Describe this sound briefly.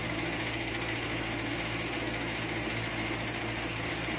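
Steady mechanical hum with a hiss behind it.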